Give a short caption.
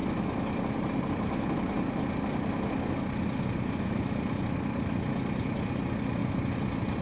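Inside the cabin of a 2003 MCI D4500 coach bus: its Detroit Diesel Series 60 inline-six diesel runs steadily under way with road noise.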